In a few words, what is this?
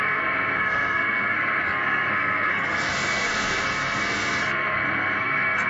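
electrical hum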